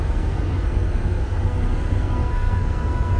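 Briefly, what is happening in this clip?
Steady low rumble of a diesel passenger train.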